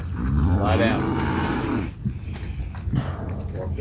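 A cow mooing: one long, low moo of about a second and a half, starting just after the start.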